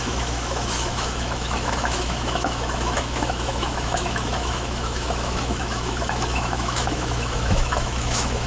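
Steady trickle of water from an aquarium filter over a low, steady hum, with a few faint clicks as packaging is handled.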